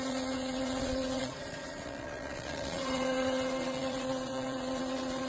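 Hydraulic pump on a Harsh mixer wagon running with a steady droning whine, working the cylinders of the discharge door. The whine drops off about one and a half seconds in and comes back strongly about a second and a half later.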